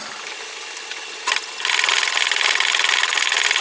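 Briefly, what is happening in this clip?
Metal lathe running and turning a blank steel caliper bracket in its chuck.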